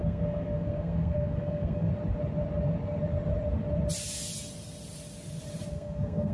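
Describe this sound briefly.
Paint booth ventilation running with a steady low rumble and hum, while a compressed-air spray gun laying on clear coat hisses on and off.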